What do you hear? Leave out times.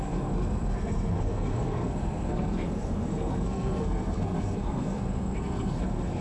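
Steady low rumble of a car's engine and tyres on a snow-covered road, heard from inside the cabin while driving.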